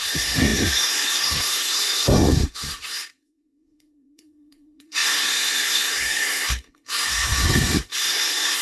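Makita cordless impact driver running free with no load, in a series of short trigger pulls. There are about six bursts of steady motor whine, each up to a couple of seconds long, with a two-second pause in the middle. The tool is powered by a DeWalt XR 18 V battery through an adapter.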